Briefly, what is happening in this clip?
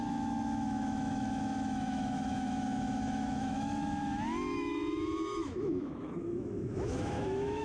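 TBS Oblivion FPV quadcopter's brushless motors and propellers, a steady whine recorded on the onboard camera.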